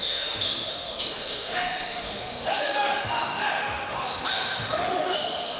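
Game sounds on a basketball court: a ball bouncing on the hardwood floor a few times, with short squeaks of sneakers on the court.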